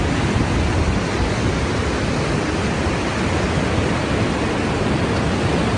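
A river in flood rushing past in a steady rush of water, a fast muddy torrent.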